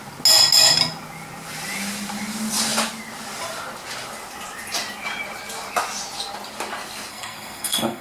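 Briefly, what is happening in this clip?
A metal spoon clinking and scraping in a ceramic pot of stew: scattered sharp clinks.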